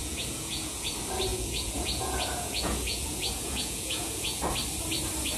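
Steady rhythmic chirping from a small calling animal: short high chirps repeated evenly, about three a second.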